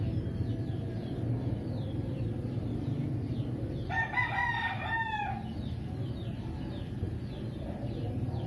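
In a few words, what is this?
rooster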